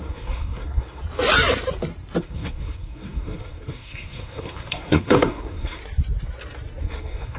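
Hands handling a portable lithium jump starter and its soft zippered case, a brief rustle of the case followed by scattered small clicks. A little past four and a half seconds in come two sharp clicks, the loudest sounds, as the jump starter's cable clamps are fitted onto the battery.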